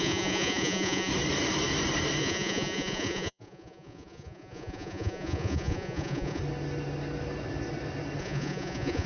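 A London Northwestern Railway electric multiple unit running past, its wheels and motors giving a steady rumble with a high, several-pitched whine. It cuts off suddenly, followed by an Avanti West Coast express train rolling by close at hand with a steady low hum, growing louder as it passes.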